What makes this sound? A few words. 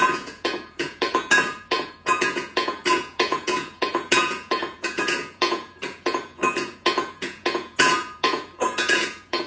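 cat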